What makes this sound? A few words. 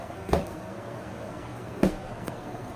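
knock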